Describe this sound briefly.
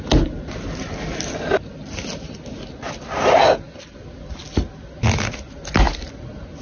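Cooking sounds: scattered taps, clicks and clinks of utensils and food being handled.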